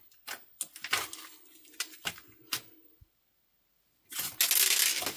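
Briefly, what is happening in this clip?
Thick slime being pressed and kneaded by hand: irregular sticky clicks and small pops as it squashes and pulls away from the surface.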